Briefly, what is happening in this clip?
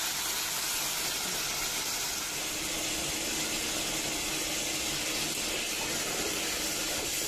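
Steady hiss of a fish curry sizzling in a kadai on a gas flame.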